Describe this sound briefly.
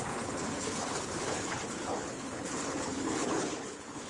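Caterpillar 328D tracked excavator demolishing a wood-frame building: its diesel engine and hydraulics run under load while the bucket crunches and tears through splintering lumber, sheet metal and debris, a dense clatter of cracking and scraping.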